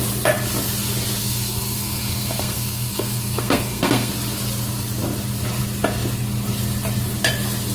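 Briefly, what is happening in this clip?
Meat frying and sizzling in a pan while a utensil stirs it, with scrapes and clicks against the pan, over a steady low hum.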